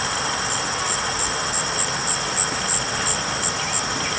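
Field insects chirping: a steady high drone with a short chirp repeating about three times a second.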